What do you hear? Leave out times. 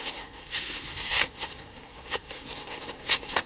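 Soft foam of scented kitchen sponges being ripped apart by hand.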